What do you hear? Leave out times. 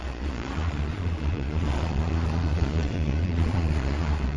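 Freight train of autorack cars rolling past, a steady loud rumble of steel wheels on rail with irregular clacks as the wheels pass.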